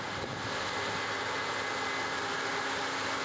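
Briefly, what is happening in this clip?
Case IH 8120 combine harvester with a stripper header working through standing wheat.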